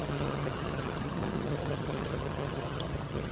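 Steady wind rushing on the microphone over choppy lake water, with small waves lapping.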